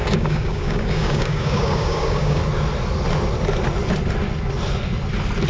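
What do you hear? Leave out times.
Wind buffeting the microphone of a bike-mounted or rider-worn camera during a cyclocross race, a steady heavy rumble, with scattered knocks from the bike running over rough ground.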